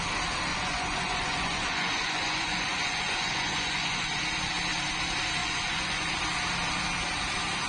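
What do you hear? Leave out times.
Sawmill saw running and cutting through a red meranti log, a steady, even machine noise that never lets up.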